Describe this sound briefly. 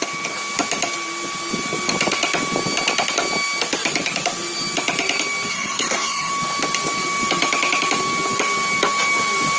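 Chisel and mallet cutting a notch into a wooden beam.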